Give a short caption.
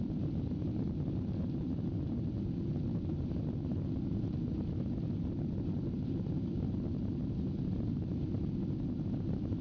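Steady deep rumble inside a jet airliner's cabin as its engines run and the plane rolls along the runway for takeoff.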